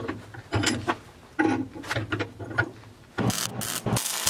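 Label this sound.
metalworking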